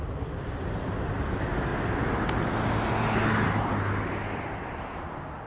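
A motor vehicle passing by. Its engine and tyre noise builds to a peak about three and a half seconds in, then fades.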